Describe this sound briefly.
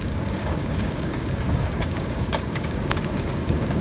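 Steady rain falling, with many scattered louder drops ticking on a hard surface.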